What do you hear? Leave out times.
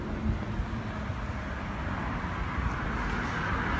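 Street traffic noise.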